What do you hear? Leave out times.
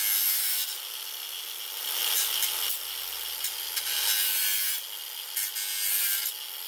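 DeWalt angle grinder running with a steady whine.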